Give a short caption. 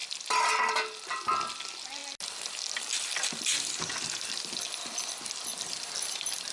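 Fish and vegetables sizzling in a hot cast-iron skillet, a steady crackling hiss with many small pops.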